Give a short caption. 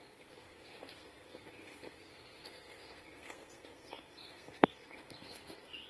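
Footsteps on a gravel path under faint outdoor ambience.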